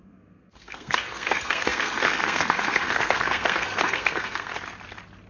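Audience applauding: the clapping starts about a second in, builds, and fades out near the end.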